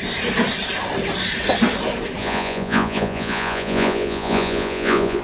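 Milk squirting from a Murrah buffalo's teats into a metal bucket during hand milking: a continuous run of quick squirts hitting the milk and the pail.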